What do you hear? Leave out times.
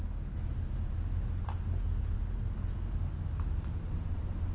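Car engine and road noise heard from inside the cabin while driving: a steady low rumble with a few faint clicks.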